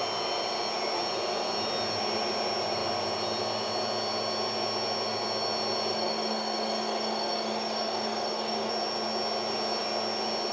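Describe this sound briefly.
Hot-air rework station switching on and blowing.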